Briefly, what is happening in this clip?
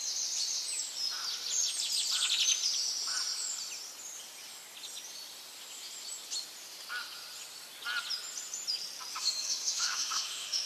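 Birds chirping and calling, quietly.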